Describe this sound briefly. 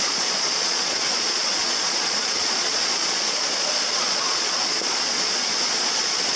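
Steady rushing of a small mountain-stream cascade pouring over rock into a gorge pool: a constant, unbroken bright hiss of falling water.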